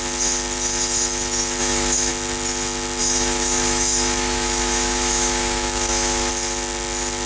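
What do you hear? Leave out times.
Steady low hum made of several constant tones.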